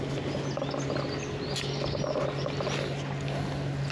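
Shetland ponies chewing and tearing grass, a run of soft crunching clicks, over a steady low hum like a distant engine. A few faint bird chirps come in about two seconds in.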